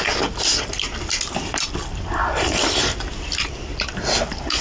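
Close-up eating sounds of people chewing and biting into duck meat eaten by hand, heard as irregular short wet clicks.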